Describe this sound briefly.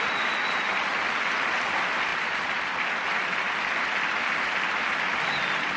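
An audience applauding steadily, a dense even clapping without a break.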